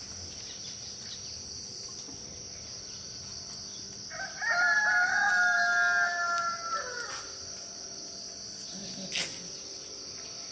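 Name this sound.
rooster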